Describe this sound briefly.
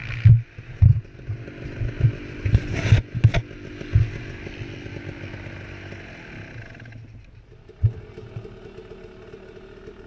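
Two-stroke dirt bike engine, a KTM EXC 250, running at low throttle as the bike rolls slowly.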